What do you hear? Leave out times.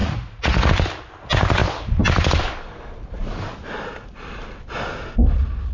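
Close-range automatic weapon fire.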